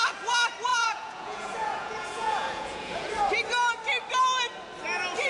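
Several people shouting and calling out in a gym hall, short loud calls coming one after another throughout.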